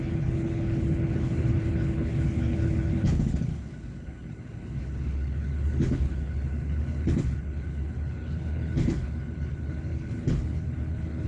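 Boeing 737 jet engine heard from inside the cabin after a bird strike. A steady drone with a tone stops abruptly about three seconds in and gives way to a lower rumble. Four loud bangs follow, roughly one every second and a half, coming from the bird-damaged, failing engine.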